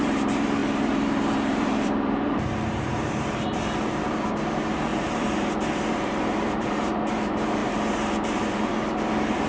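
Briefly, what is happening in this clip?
Gravity-feed spray gun hissing as it sprays finish onto wood, over a steady mechanical hum.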